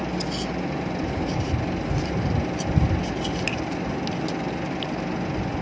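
Handling noise from a small charger circuit board turned over in the fingers: a few faint clicks and a soft bump about three seconds in, over a steady low background rumble.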